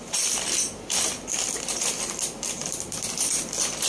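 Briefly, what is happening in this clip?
Small plastic bags of furniture hardware being handled and opened: rustling plastic with many small clicks and clinks of metal screws and washers.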